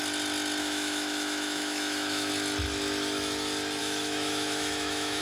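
A small electric motor in a kitchen appliance humming steadily at a fixed pitch, with a single low thump about three seconds in.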